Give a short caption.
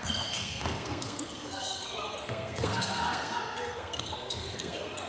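Sounds of a live basketball game in an echoing sports hall: players' voices calling out over one another and the ball bouncing on the wooden court.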